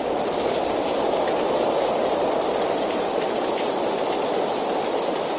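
Steady rainfall, an even wash of rain noise with faint scattered ticks of individual drops.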